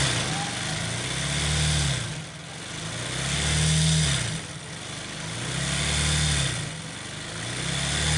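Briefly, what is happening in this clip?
Sewing machine doing free-motion embroidery.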